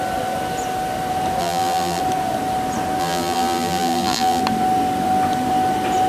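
A steady, unchanging tone over background noise, with one sharp click about four seconds in and a smaller one just after.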